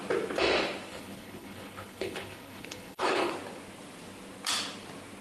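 A stainless-steel mixer-grinder jar knocks and clunks as it is handled on its base: four sharp knocks, each dying away quickly, with quiet between. The motor is not heard running.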